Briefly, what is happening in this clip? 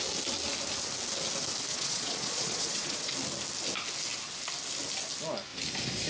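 Water from a garden hose spraying against the side of a narrow-gauge railway carriage: a steady hiss with scattered clicks and knocks.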